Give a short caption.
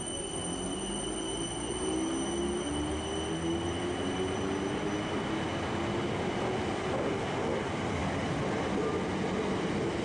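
Class 455 electric multiple unit pulling away, its traction motors whining in several tones that rise steadily in pitch as it gathers speed, over the rumble of wheels on rail.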